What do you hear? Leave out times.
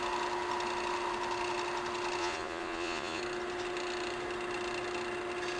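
Small lathe running with a steady hum.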